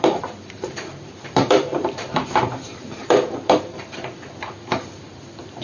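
Metal crank handle of a Mademoiselle Toga Cut It All die-cutting machine being worked into its socket in the machine's plastic side: a series of sharp clicks and knocks, with two louder knocks near the middle.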